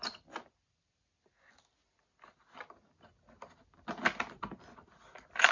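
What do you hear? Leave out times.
Plastic toy garbage truck's side-loading arm worked by hand, clicking and knocking as it grabs, lifts and tips small plastic bins.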